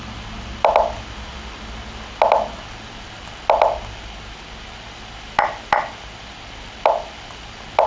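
Lichess chess-piece move sounds: short, sharp wooden clacks, one per move, about ten in all, several in quick pairs as the two sides reply to each other at blitz speed.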